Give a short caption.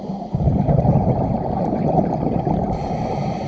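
Scuba diver breathing through a regulator underwater.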